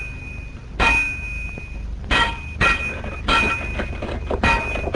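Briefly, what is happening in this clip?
Hand rock-drilling: hammers striking steel drill rods, each blow a sharp metallic clang that rings briefly.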